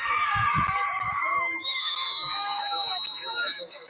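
Football crowd and sideline voices shouting and calling over one another, with no clear words. A high, steady tone holds for about two seconds in the second half.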